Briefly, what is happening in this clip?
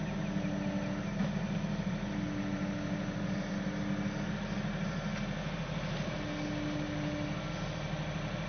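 Kioti NX6010 compact tractor's diesel engine running steadily as the tractor creeps through a rocky creek crossing.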